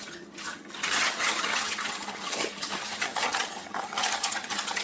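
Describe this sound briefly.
Pen writing quickly on paper laid on a wooden table.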